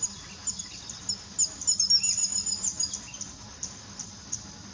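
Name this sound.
birds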